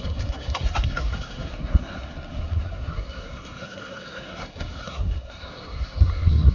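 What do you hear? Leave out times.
Wind buffeting the microphone in uneven, rumbling gusts.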